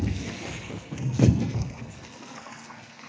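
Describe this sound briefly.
Small waves lapping and washing on a sandy lakeshore.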